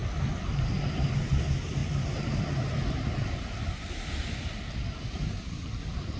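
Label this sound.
motorboat engine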